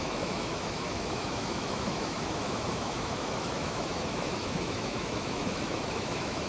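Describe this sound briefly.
Mountain stream rushing over rocks in small rapids: a steady, even rush of water.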